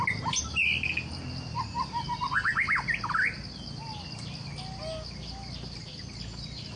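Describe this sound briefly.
Repeated bursts of bird chirps and short sweeping calls over a steady high-pitched insect drone.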